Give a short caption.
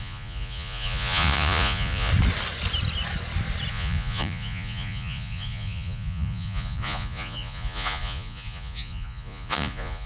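Rustling and knocking of mats and a cloth tarp being laid out and smoothed on a raised wooden sleeping platform, over a steady low rumble.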